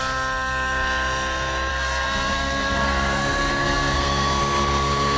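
O.S. 105 nitro glow engine with a Powerboost tuned pipe in a Velocity 90 radio-controlled helicopter, running at flight power: a loud, steady engine whine with slight shifts in pitch. The engine is new and running a little rich.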